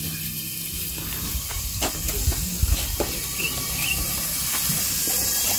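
Soft clicks and scrapes of a small knife peeling a raw sweet potato by hand, over a faint steady hiss.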